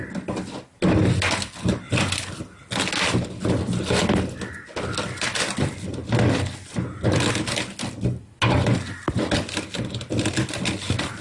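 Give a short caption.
Boiled potatoes being crushed with a wire hand potato masher in a steel bowl.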